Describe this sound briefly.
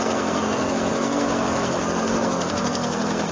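Quad bike (ATV) engines running, with a steady drone that slowly rises and falls in pitch as an ATV works through a deep mud hole; a fast even ticking sits underneath.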